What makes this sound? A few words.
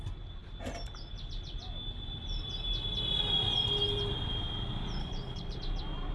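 bird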